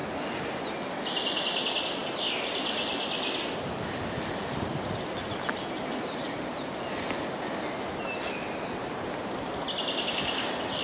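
A small songbird singing a fast trill in two parts of about a second each, heard twice roughly eight seconds apart, with faint short chirps between, over a steady outdoor hiss.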